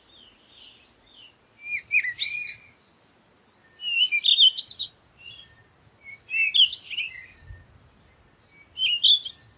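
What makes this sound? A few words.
bird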